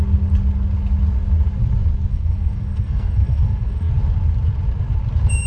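Strong wind buffeting a GoPro 360 camera's microphone on a moving bicycle, a steady rough low rumble. A brief high-pitched chirp about five seconds in.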